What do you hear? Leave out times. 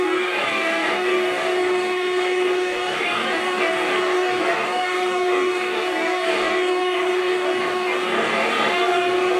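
Hoover Cyclonic corded stick vacuum (SH20030) switched on with its brush roll engaged: a couple of clicks.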